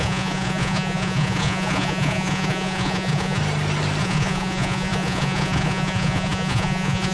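A steady low hum with a fast, even flutter in it, over faint hiss.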